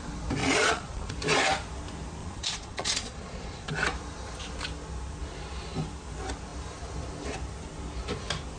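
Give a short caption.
A credit card scraping thick acrylic paint and impasto gel across a small stretched canvas.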